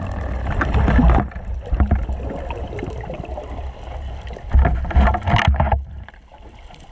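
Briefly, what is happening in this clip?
Water sloshing and bubbling around an action camera carried by a freediver.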